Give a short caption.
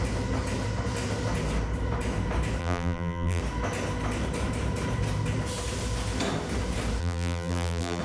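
Dark-ride car rumbling and rattling along its track, with many small knocks, over a steady electrical hum.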